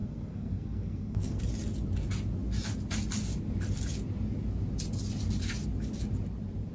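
Dry barley straws rustling and scratching in short bursts, in two clusters with a brief pause between, over a low steady hum.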